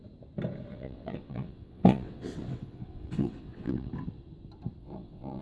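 Irregular knocks and clicks of a marble cladding slab being worked into place on steel stone clips, with one sharp, louder knock about one and a half seconds in.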